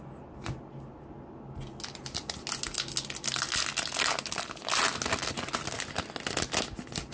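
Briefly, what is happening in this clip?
Foil trading-card pack torn open and crinkled.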